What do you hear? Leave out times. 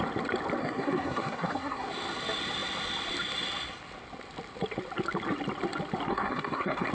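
Scuba diver's breathing heard underwater.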